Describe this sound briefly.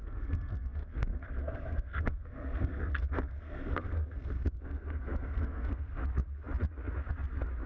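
Surf water rushing and splashing around a surfboard, heard through a board-mounted GoPro in its waterproof housing, with a heavy low rumble of water and wind on the housing.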